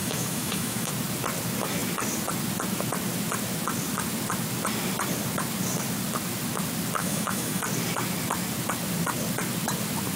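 A dog's quiet, repeated lip smacking: short wet clicks of the mouth and tongue at about three a second, kept up steadily. The smacking is what the owner believes is a focal seizure.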